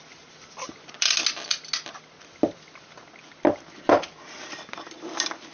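Metal clicks and clinks from an aluminium rigid handcuff and its key being handled. A quick run of clicks comes about a second in, then single knocks and clinks spaced out through the rest.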